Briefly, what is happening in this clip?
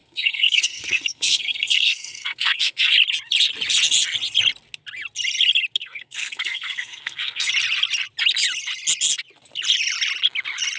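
A flock of budgerigars chattering, a dense, continuous twittering and chirping with a couple of brief lulls.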